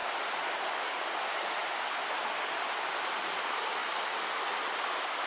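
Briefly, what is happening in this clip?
River water running over rocks in shallow rapids, a steady, even rush.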